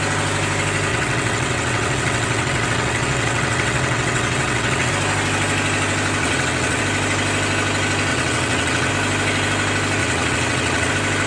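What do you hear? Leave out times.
Lister HA4 four-cylinder diesel generator set running steadily, freshly started.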